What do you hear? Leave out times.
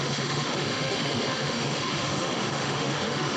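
Pressure washer running: a steady high-pressure water jet hissing onto an air-conditioner evaporator coil and splashing on wet concrete, over the steady hum of the washer's motor.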